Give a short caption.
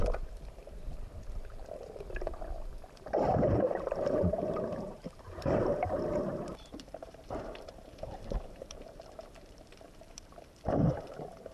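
Mercedes-Benz car driving on a road.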